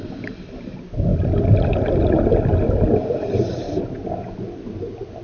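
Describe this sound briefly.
Scuba diver breathing through a regulator underwater. Each exhaled breath bubbles out in a low rumbling surge.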